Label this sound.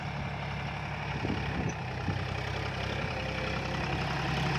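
tractor engine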